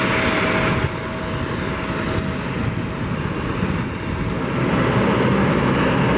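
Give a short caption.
Aircraft engines running across an airport apron.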